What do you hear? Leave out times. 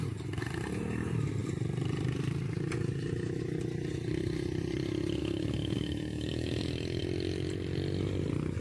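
Small motorcycle engine running steadily on a bike rigged to haul straw bales.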